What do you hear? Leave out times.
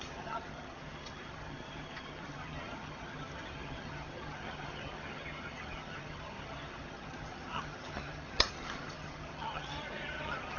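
A steady low hum with faint distant voices.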